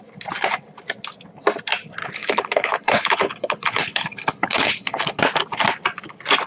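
An action figure's cardboard-and-plastic blister packaging being torn and crinkled open by hand: a rapid, irregular run of crackles and rips.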